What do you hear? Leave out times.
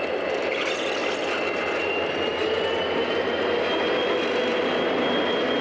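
Diesel-electric locomotives, SSR 49 class 4904 among them, rolling slowly past at close range with their engines running.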